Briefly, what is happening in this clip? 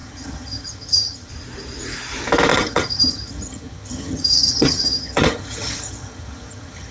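Plastic Lego pieces being handled and pressed into place.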